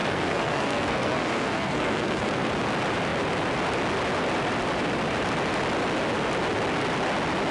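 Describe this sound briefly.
Loud, steady in-flight noise aboard a powered hang-glider trike: the engine and pusher propeller running at cruise, mixed with wind rushing over the microphone, with no change in pitch.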